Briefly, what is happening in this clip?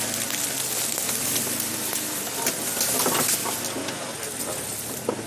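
An open safari vehicle creeping forward off-road, with irregular crackling and rustling of twigs and dry brush under the tyres and against the vehicle, over a faint low engine hum.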